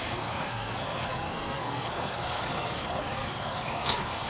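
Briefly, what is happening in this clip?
Insects chirping steadily.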